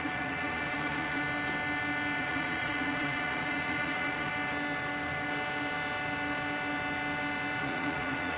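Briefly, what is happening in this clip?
Steady machine hum at one constant pitch, with a stack of higher overtones above it and no change in speed. A faint click now and then.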